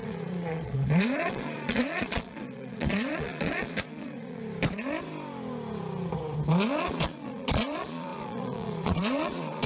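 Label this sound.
car exhaust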